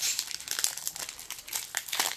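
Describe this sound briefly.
Foil booster-pack wrapper crinkling and tearing as it is pulled open by hand.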